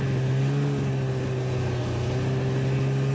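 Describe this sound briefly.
Snowmobile engine running steadily at an even speed, its pitch holding nearly constant.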